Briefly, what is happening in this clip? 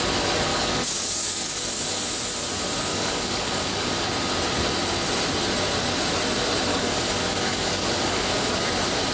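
Steady mechanical din of tire-retreading workshop machinery.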